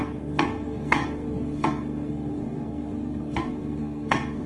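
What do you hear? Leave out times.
Chef's knife slicing button mushrooms on an end-grain wooden cutting board: seven sharp taps of the blade on the board, unevenly spaced.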